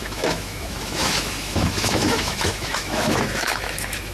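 Scattered light clicks and knocks of small parts being handled at a workbench, the sharpest about half a second in, with several more through the middle.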